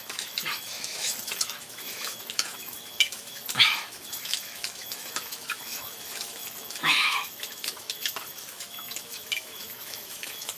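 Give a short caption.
A person eating with his fingers close to the microphone: mouth smacking and small clicks throughout.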